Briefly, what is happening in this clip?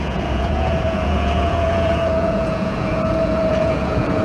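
Translohr rubber-tyred tram running along the street, a steady rumble mixed with street traffic.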